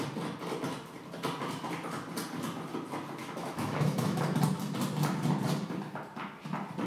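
Paper and a plastic bag rustling and crackling right against microphones: a dense stream of crackles over a low rumble, louder from about three and a half seconds in.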